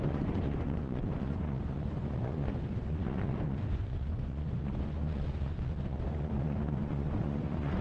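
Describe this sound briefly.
Free-fall wind rushing and buffeting over a skydiver's camera microphone, a steady loud noise.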